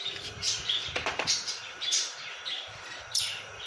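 Small birds chirping in the background, with a few sharp clicks as a flat screwdriver works the scooter's brake-lever pivot screw: one about a second in and two near the end.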